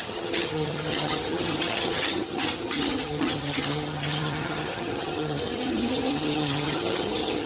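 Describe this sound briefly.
Bissell upright vacuum cleaner running over a thick pile rug, with a steady high whine and a lower hum that wavers in pitch as it is pushed and pulled.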